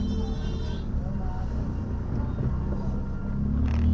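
Steady low engine and road rumble of a moving vehicle.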